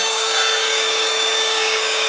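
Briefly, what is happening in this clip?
Handheld rotary tool running at high speed with a whine. Its pitch sags and recovers several times as it is pressed against a small sewing-machine part to clean it.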